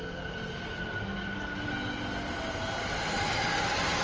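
Electric freight train hauling tank wagons approaching on the rails. It gets louder over the last second or so, with a few steady high tones held over the noise.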